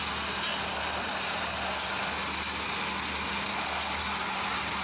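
Countertop blender motor running steadily, blending a milkshake in its jug.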